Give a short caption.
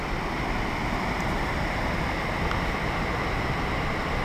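Waterfall rushing steadily over rock ledges, with wind rumbling on the microphone.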